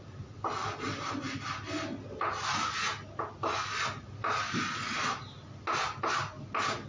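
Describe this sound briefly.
Chalk scratching on a chalkboard in many short, irregular strokes with brief pauses, as lines are drawn by hand.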